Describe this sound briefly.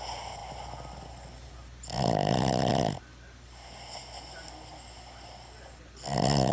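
Boston terrier asleep and snoring.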